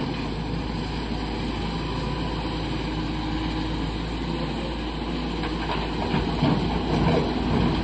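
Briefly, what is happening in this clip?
Diesel engine of a SANY SY225 crawler excavator running steadily.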